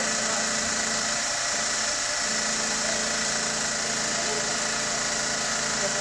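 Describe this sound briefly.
Metal lathe running steadily, boring out an aluminium motorcycle engine crankcase with a boring bar; the motor and gearing give a constant hum with several steady tones.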